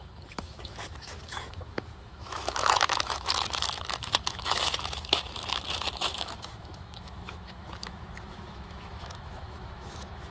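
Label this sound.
rooster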